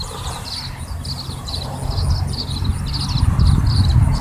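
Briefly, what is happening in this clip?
Small birds chirping in many quick, high, repeated notes.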